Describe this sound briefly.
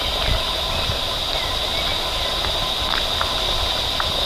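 Footsteps of someone walking on an asphalt lane, with a few sharp clicks. A steady high-pitched background hum runs underneath.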